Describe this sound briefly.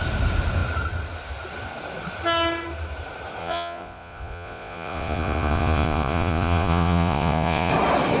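Diesel locomotive horn dropping in pitch as a passenger train passes.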